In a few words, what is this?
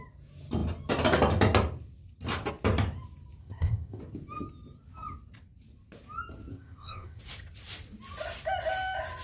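hoe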